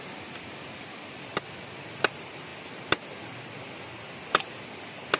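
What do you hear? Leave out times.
A knife chopping a skinned frog on a wooden pole.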